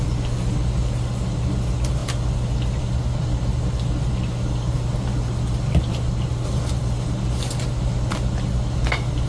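A steady low hum, with a few faint taps and one sharper knock about five and a half seconds in.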